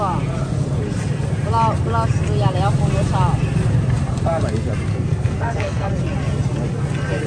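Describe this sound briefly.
Several people talking in short snatches around a market stall, over a steady low hum.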